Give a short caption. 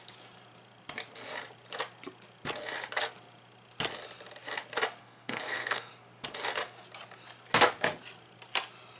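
ATG adhesive tape gun being run in short strokes to lay adhesive on the back of a paper tag: a string of irregular clicks and rasps.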